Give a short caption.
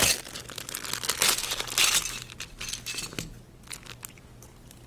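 Clear plastic parts bag crinkling and tearing as it is opened.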